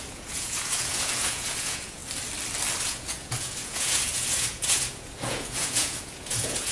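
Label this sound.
plastic bag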